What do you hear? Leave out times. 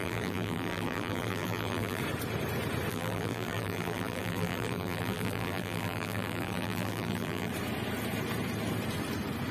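Solis Yanmar 4WD tractor's diesel engine running steadily under load while pulling a three-bottom reversible plough, heard close from the driver's seat.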